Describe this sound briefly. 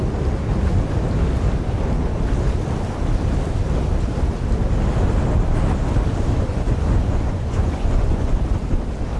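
Wind buffeting the microphone: a loud, gusting low rumble, over open choppy water.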